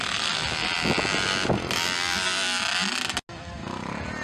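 Small mini motocross bike engines buzzing and revving on a dirt track. The sound drops out sharply for a moment about three and a half seconds in, then carries on a little quieter.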